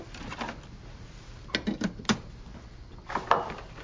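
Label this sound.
knocks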